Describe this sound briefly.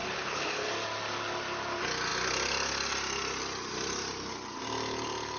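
Small motor scooter engine running steadily while riding.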